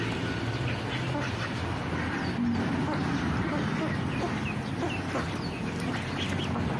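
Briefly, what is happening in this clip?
Poultry clucking and chattering in short, scattered calls over a steady low hum.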